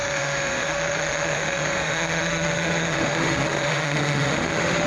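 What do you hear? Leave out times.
Multirotor drone's electric motors and propellers running in flight, heard from the onboard camera: a steady buzzing whine whose pitch drifts slightly up and down over a broad rushing noise.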